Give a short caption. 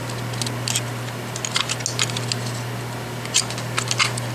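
Irregular small clicks and taps of plastic mouse-shell parts being handled and worked by hand, over a steady low hum.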